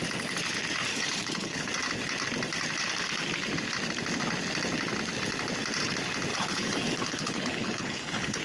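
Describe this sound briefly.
Bicycle tyres rolling over a gravel path: a steady crunching crackle of small stones under the wheels, with fine rattling.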